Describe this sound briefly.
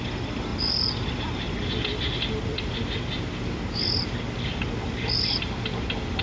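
Insects and birds in the bush.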